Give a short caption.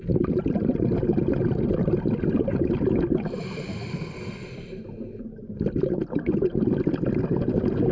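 Scuba regulator breathing heard underwater.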